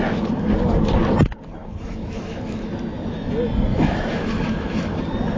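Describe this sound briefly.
Conventional lever-drag fishing reel being cranked steadily, winding in line with a fish on from deep water.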